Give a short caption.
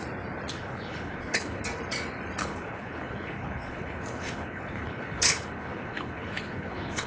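Eating sounds: scattered sharp clicks and taps, about nine in all.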